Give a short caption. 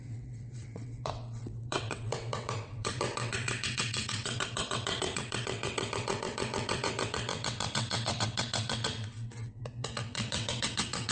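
Small hammer tapping rapidly and evenly on an aluminum seat molding to raise its low spots, in two long runs with a short break between.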